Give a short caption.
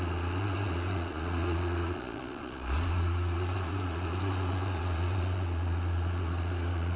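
Diesel engine of a Komatsu D53A crawler bulldozer running loud and steady while pushing soil.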